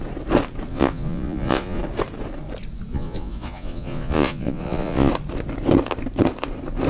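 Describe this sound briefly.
Crunching and chewing of shaved ice eaten by the spoonful: a dense, irregular run of crisp crunches.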